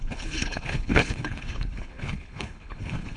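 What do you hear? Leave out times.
Sailboat under way in strong wind: wind buffeting the microphone and water rushing past the hull.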